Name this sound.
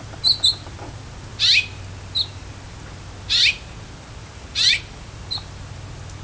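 northern cardinal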